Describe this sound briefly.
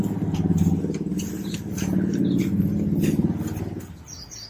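A motor vehicle engine running, its pitch and level swelling and dipping.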